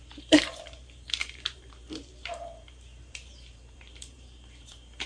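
Plastic mayonnaise sachet being squeezed, with faint crinkling and squishing and scattered small clicks; a sharper click comes about half a second in.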